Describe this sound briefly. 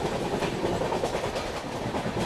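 Moving express train heard from the open doorway of a coach: a loud, steady rush of wheels on rails and moving air, with clickety-clack of rail joints.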